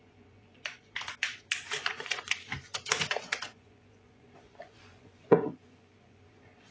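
Metal spoon tapping and scraping against a glass bowl in a quick run of light clicks for about three seconds as chili powder is knocked off it onto flour, then a single louder knock a couple of seconds later.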